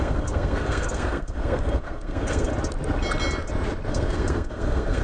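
Hero XPulse 200 4V's single-cylinder engine running at low speed as the motorcycle goes over a rough, rocky mountain track. The engine is overlaid with many short knocks and rattles from the bike over stones.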